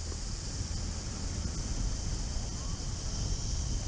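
Steady high-pitched insect drone from the surrounding bush, with a low rumble of wind on the microphone underneath.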